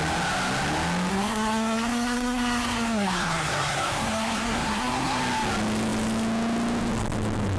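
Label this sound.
car engine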